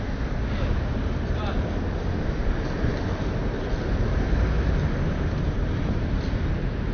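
Steady wind noise buffeting the microphone of a rider's action camera while cycling at speed, over a low rumble of city traffic.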